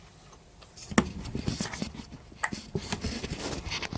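Handling noise as a webcam is picked up and moved about: a second of quiet, then a string of small clicks, knocks and rubbing.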